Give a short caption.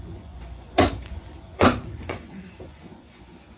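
Cleaver chopping raw chicken into small pieces on a wooden block.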